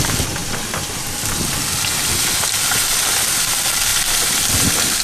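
Diced tuna frying in hot olive oil in a nonstick pan: a steady sizzle with a few faint ticks.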